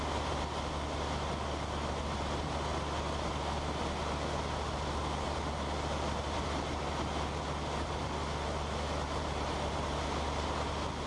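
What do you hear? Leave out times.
Piper Cub's engine and propeller running steadily in cruise flight, a constant low drone with heavy wind rush over the airframe.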